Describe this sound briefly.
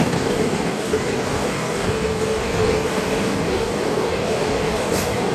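Freight train of autorack cars passing at speed: the steady rolling noise of steel wheels on rail.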